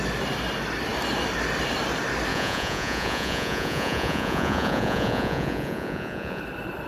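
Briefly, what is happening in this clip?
Electric passenger train running through a station at speed.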